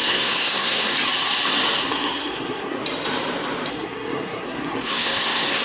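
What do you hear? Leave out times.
Compressed air hissing loudly in two long spells.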